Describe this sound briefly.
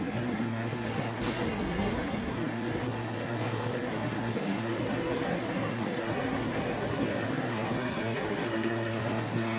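Yokohama Municipal Subway 3000R-series train with Mitsubishi IGBT-VVVF drive pulling into an underground station and braking to a stop. A steady running noise of wheels and motors.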